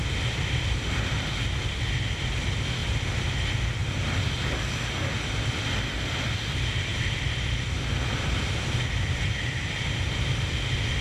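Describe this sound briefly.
Steady rush of wind and road noise at highway speed, with wind buffeting the microphone in a heavy low rumble and a faint steady high whine above it.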